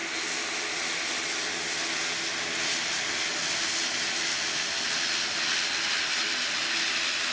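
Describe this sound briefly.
Swiftair ATR 72-500 turboprop on approach, its Pratt & Whitney PW127 engines and propellers giving a steady hum with several held propeller tones. It grows gradually louder as the aircraft comes closer.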